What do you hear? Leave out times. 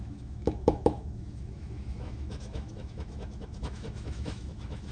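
Scratch-off lottery ticket being scraped with a hand-held plastic scratcher tool and later a coin, a steady fine rasping, broken by a few brief louder clicks.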